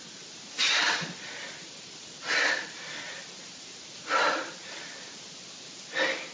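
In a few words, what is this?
breathing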